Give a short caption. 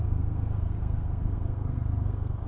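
Royal Enfield Himalayan's single-cylinder engine running steadily as the motorcycle is ridden.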